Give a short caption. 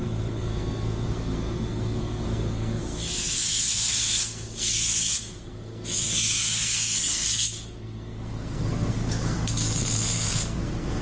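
MIG welder tack-welding steel square tubing.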